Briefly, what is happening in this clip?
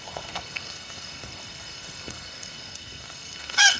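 Red-breasted parakeets giving scattered short calls.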